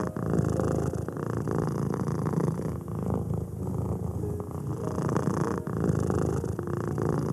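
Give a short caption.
Domestic tabby cat purring loudly and continuously, close to the microphone.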